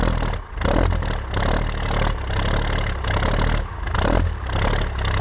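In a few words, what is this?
diesel engine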